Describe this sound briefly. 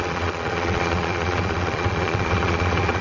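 A small boat's engine running steadily under way: a constant low drone with a thin steady whine above it.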